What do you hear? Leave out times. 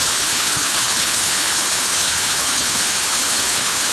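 Waterfall, heard close: water pouring over a rock ledge and crashing onto the rocks below in a steady, unbroken rush.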